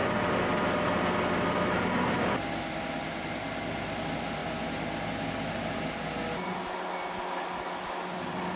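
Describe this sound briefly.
A loud, steady machine drone with several held humming tones, shifting suddenly in pitch and level a few times.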